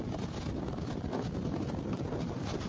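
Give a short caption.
Strong wind rushing and buffeting the microphone, steady and loud, with waves breaking on rocks mixed in.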